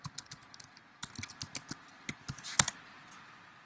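Computer keyboard typing: a run of key clicks at an uneven pace, with one louder keystroke a little before three seconds in.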